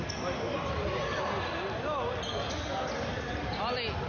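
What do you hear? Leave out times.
A basketball being dribbled on a hardwood gym floor, with sneakers squeaking and spectators' voices echoing around a large hall.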